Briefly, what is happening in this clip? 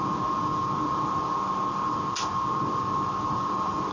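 Power Mac G5 iMac running quietly during boot: a steady hum with a thin steady whine over it. The cooling fans are holding steady instead of ramping up and down, the sign that the hard-drive thermal sensor fault is cured.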